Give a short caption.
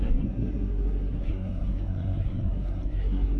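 LiAZ bus engine running while the bus drives, heard from inside the passenger cabin as a steady low rumble.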